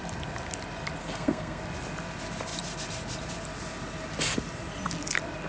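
Italian greyhound's faint mouth sounds close to the microphone: a few soft clicks and smacks of lips and tongue, the clearest about four and a half seconds in, over quiet room tone.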